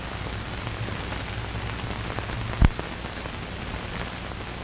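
Steady hiss and low hum of an old film soundtrack, with a single sharp pop a little before three seconds in.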